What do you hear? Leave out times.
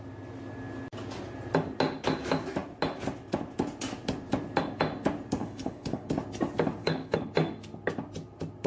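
Stone pestle pounding shallots and chilies in a granite mortar into a paste.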